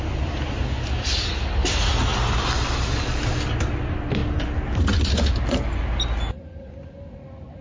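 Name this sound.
bus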